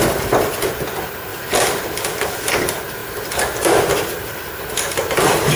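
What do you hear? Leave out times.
Plywood panels of a stitch-and-glue sea kayak being handled and stitched together with copper wire: irregular light taps, clicks and rustling.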